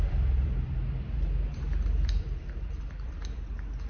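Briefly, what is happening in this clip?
Barber's scissors snipping hair cut over a comb, a long run of quick small snips with a few sharper clicks.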